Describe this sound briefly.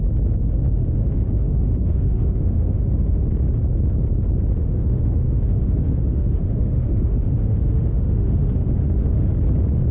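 Steady low rumble of wind buffeting the camera microphone on a Harley-Davidson Road Glide riding at road speed, mixed with the motorcycle running.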